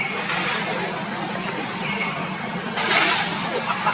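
Steady outdoor background noise with two short, high chirps about two seconds apart, and a brief louder rush of noise a little after three seconds in.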